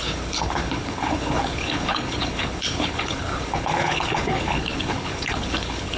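Chewing a mouthful of asparagus and crab-stuffed salmon: soft wet mouth clicks and small crunches scattered throughout, busiest around the middle.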